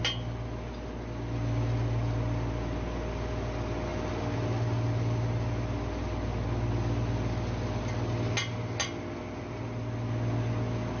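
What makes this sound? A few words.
machinery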